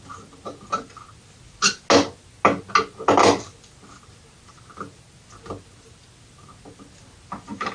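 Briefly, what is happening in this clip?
Scattered light clicks and taps of a metal chandelier body and a cut-glass crystal arm being handled as the wire is worked through and the arm is lined up to screw in. A few sharper knocks stand out.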